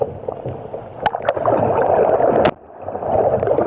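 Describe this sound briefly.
Kayak paddle strokes splashing and water rushing close to a deck-mounted camera, with spray landing on it. A steady, muffled watery wash that breaks off sharply a few times.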